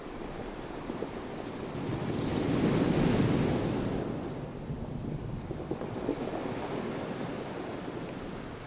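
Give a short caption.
Ocean waves breaking and washing up the shore.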